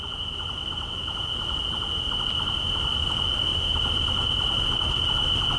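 Night-time insect chorus: a steady, unbroken, high cricket trill with faint rapid ticking underneath. It slowly grows louder, then cuts off suddenly near the end.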